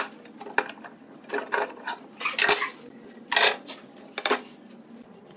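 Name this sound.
clamps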